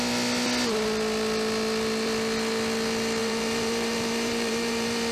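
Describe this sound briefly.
Dallara F317 Formula 3 car's Mercedes-HWA four-cylinder engine heard from the cockpit at racing speed.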